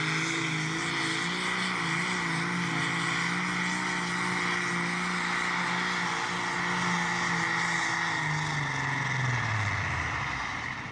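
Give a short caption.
Diesel pulling tractor's engine, run up to full revs under heavy load as it drags a weight-transfer sled.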